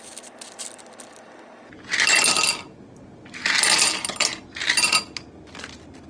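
Handfuls of ice cubes dropped into two footed glass dessert cups, clattering and clinking against the glass in three bursts over about three seconds.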